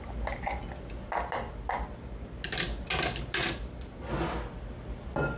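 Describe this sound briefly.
Kitchen utensils and dishes clinking and knocking: a series of irregular sharp clinks.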